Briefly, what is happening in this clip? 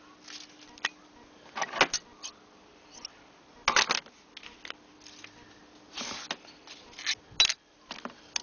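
Metal parts of an 1870 Maxfield Agenoria sewing machine being handled and adjusted: irregular clicks, taps and short metallic rattles, with a faint steady hum underneath.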